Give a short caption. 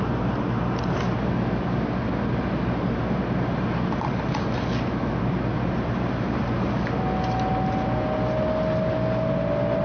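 Cabin running noise of a JR West 700 Series 7000 (Railstar) shinkansen at speed, heard inside the passenger car: a steady rumble and hiss with faint ticks.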